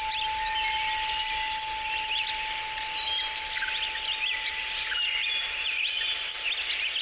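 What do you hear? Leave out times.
Many birds chirping and singing at once, a dense chorus of short calls with a rapid high trill repeating throughout.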